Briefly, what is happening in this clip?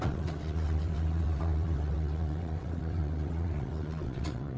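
Passenger elevator running through a ride: a steady low hum from the car as it travels.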